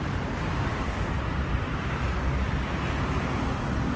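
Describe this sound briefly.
Steady road traffic on a busy multi-lane city street.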